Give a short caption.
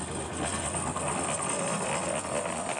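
Small narrow-gauge steam train running on the track.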